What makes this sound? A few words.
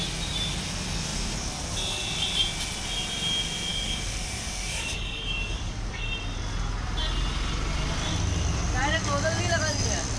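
pressure washer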